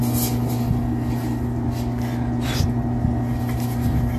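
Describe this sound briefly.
Handling noise as a sandblasted 10-inch diesel exhaust tip is lifted out of a sandblast cabinet: soft rubbing and a few faint knocks. A steady low electrical hum runs underneath.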